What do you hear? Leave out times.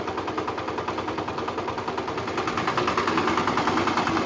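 Two-wheel power tiller's single-cylinder diesel engine running steadily with a fast, even beat while pulling an implement across a ploughed field.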